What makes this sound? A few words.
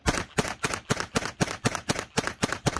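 pistol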